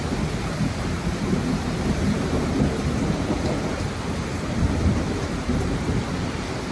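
Heavy summer rain pouring steadily onto dense garden foliage, an even hiss of rain over a constant low rumble.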